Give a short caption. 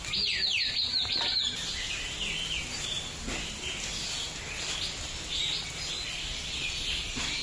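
Birds chirping.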